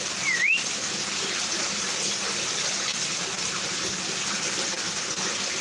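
A lory gives one short whistle about half a second in, dipping slightly and then rising sharply, over a steady background hiss.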